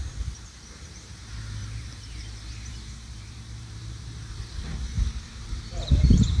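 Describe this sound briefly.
Outdoor ambience: a low wind rumble on the microphone and footsteps as the camera is carried along.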